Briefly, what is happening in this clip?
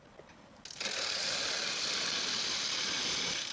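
A turning tool cutting a hard wood blank spinning on a lathe.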